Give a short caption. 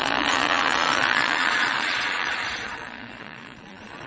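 Drift car's engine revving up and down over and over.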